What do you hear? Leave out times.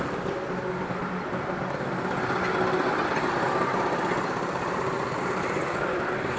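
Diesel engine of a truck-mounted mobile crane running steadily while the crane handles a heavy steel fuel tank.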